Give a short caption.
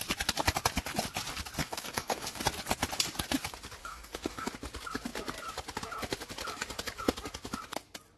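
Hands scraping, rustling and scooping dry straw, soil and wet mud.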